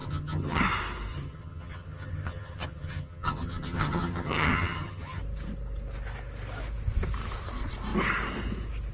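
A man breathing hard while hauling hand over hand on a rope under a heavy load: three long, heavy exhalations about three and a half seconds apart, with scattered small clicks and scrapes from the rope and gloves.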